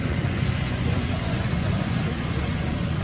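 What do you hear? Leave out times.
Steady low outdoor rumble with no distinct events.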